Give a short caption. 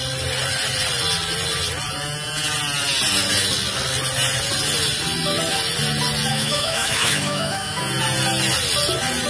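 Handheld mini grinder with a thin cutting disc running as it trims the edges of a small plastic Mini 4WD wheel. Its motor whine dips in pitch and recovers again and again as the disc bites into the plastic.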